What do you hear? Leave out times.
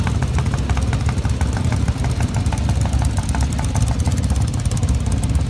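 Several vintage British motorcycle engines idling and running together: a steady, rapid, overlapping patter of exhaust beats.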